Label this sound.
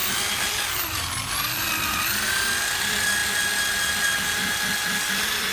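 electric drill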